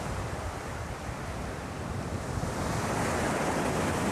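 Ocean surf breaking on a beach: a steady wash of waves that swells louder about three seconds in.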